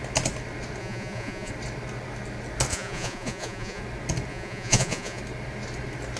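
A few scattered keystrokes on a computer keyboard, spaced irregularly a second or more apart, as a terminal command is typed slowly.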